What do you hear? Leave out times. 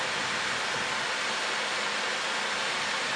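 Steady rushing flight-deck noise of a Boeing 737 on final approach: airflow over the cockpit mixed with the engines, at an even level.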